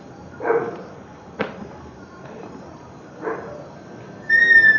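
A dog barks twice, a few seconds apart, with a single click in between. Near the end a loud, steady high-pitched note starts and holds.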